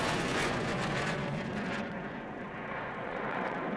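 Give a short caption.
Jet noise from an F-15DJ fighter's twin turbofan engines as the jet passes close and climbs away.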